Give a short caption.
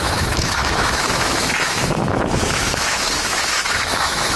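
Steady, loud rush of wind noise on the microphone mixed with the scrape of sliding over packed snow during a downhill run.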